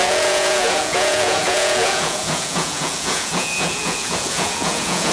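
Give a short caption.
Steam whistle of the JNR Class C11 tank locomotive C11 207, sounding two blasts.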